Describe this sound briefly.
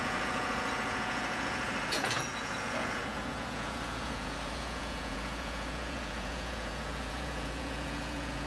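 Caterpillar 416B backhoe loader's four-cylinder diesel idling.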